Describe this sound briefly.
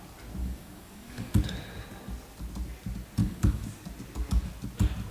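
A handful of separate keystrokes on a laptop keyboard, spaced irregularly, as a password is typed in at a terminal prompt.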